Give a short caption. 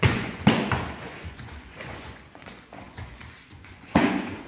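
Kicks and strikes landing on padded taekwondo chest protectors during sparring.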